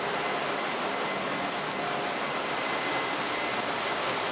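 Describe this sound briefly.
Loud, steady machinery noise of a tanker's engine room, a dense roar with a steady whine that fades in and out.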